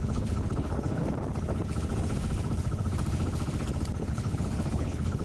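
Inboard engine of a motorized bangka (outrigger boat) running steadily while the boat is underway, with a rapid even pulsing.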